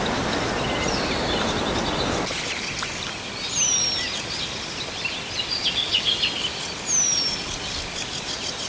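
Small birds chirping and trilling in riverside bushes, with two clear falling whistled calls about three and a half and seven seconds in. For the first couple of seconds a steady rushing noise sits under them and stops abruptly.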